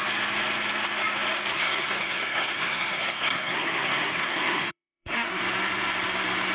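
Electric blender running steadily, its motor hum under the noise of banana, egg and oatmeal batter being blended. The sound breaks off for a moment about five seconds in, then runs on and stops near the end.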